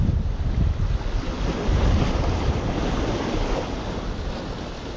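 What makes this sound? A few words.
wind and waves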